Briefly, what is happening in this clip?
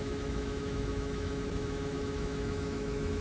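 Summit Smartcut CNC combination lathe running a facing cycle in automatic mode: a steady machine hum with several held tones.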